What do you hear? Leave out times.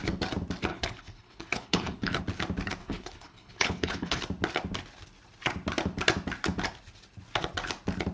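A deck of oracle cards being shuffled by hand: repeated bursts of cards slapping and sliding against each other.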